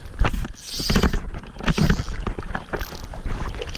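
Handling noise on a body-worn camera: clothing rubbing over the microphone and a run of knocks and bumps, with a sharp knock near the end the loudest, over water sloshing around a wading angler.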